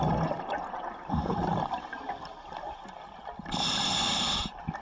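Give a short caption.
Scuba diver breathing through a regulator underwater.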